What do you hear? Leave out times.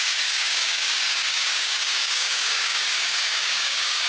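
Bulleid West Country class steam locomotive 34092 City of Wells passing close with its cylinder drain cocks open, blowing a loud, steady hiss of steam.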